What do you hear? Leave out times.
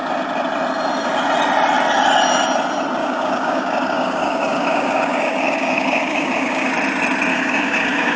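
LGB G-scale Alco diesel model locomotive running along snow-covered garden-railway track with a steady mechanical drone.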